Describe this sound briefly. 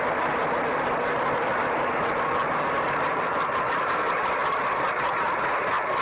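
New Holland 3630 tractor's diesel engine running hard while pulling a heavily loaded grain trailer, loud enough to lift the front wheels.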